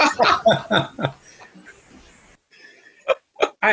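Men laughing over a video call in a run of short bursts that die away within the first second or so. After a pause, two brief sounds come just before a voice starts again at the end.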